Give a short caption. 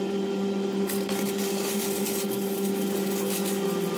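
Cling film crinkling softly as it is handled and twisted around a ball of mochi.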